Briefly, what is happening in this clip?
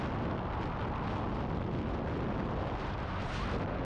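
Skydiving freefall wind blasting the camera microphone: a loud, steady rushing roar with a few brief surges.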